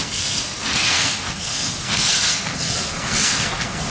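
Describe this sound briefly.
Class B1A No. 251 steam locomotive passing slowly, steam hissing loudly from its cylinder drain cocks.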